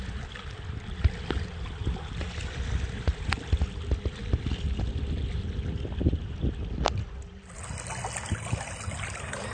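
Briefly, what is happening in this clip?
Wind buffeting the microphone with a low rumble over small waves lapping against a muddy, rocky riverbank.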